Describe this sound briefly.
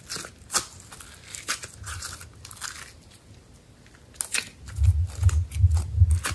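Slime being stretched, folded and squeezed by hand, giving sticky crackles, pops and clicks.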